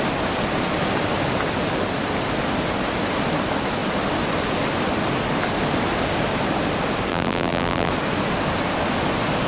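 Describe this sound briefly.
A small waterfall on a rocky creek rushes steadily.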